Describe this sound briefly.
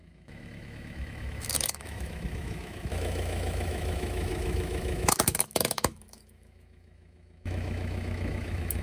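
A car engine running slowly, with its tyre rolling over asphalt. Several sharp cracks and crunches break in as the tyre crushes small plastic objects.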